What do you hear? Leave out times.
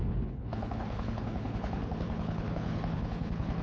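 Low wind rumble.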